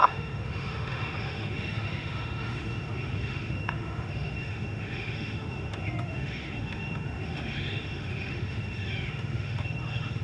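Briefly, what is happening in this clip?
Outdoor ambience: a steady low hum, a thin high-pitched tone held throughout and many faint chirps.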